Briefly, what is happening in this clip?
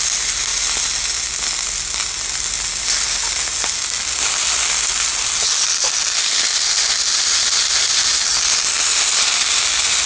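Elk steak sizzling in a hot, oiled enamelled frying pan.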